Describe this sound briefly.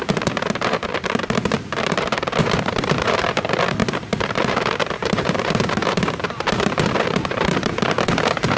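Aerial fireworks shells bursting in a rapid barrage of dense, overlapping bangs and crackles.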